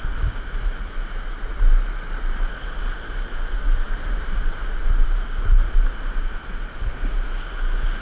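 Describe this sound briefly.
Whitewater rapids rushing loudly around a kayak as it runs the rapid, with a steady low rumble. Paddle strokes and splashes knock against the boat now and then.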